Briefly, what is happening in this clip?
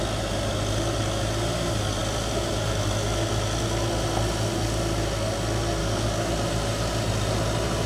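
Kubota M6040S tractor's four-cylinder diesel engine running steadily under load while it tills a flooded rice paddy, with a steady mechanical whine over the engine note. It grows gradually louder.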